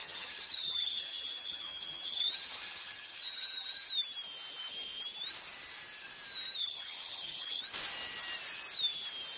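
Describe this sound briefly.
A cordless drill driving screws into birch plywood in short runs.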